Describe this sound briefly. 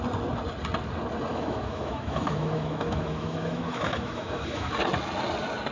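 Riding noise from an e-bike on the move: a steady low rumble of tyres and wind, with short low hums that come and go and a few sharp clicks or knocks.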